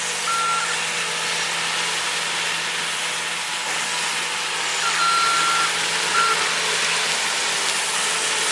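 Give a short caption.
Bobcat S250 skid-steer loader's diesel engine running steadily.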